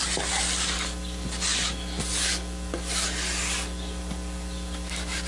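A steel trowel scraping across a wet mortar bed in about four short strokes, with a couple of light knocks, as the excess mortar is trimmed away and the bed levelled out.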